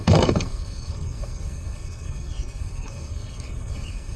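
A single sharp knock about a quarter second in, with a short rattling smear after it, over a steady low rumble; a few faint bird chirps follow.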